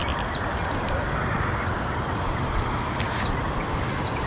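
Insects calling: a steady high-pitched tone with short falling chirps every so often, over a low rumble.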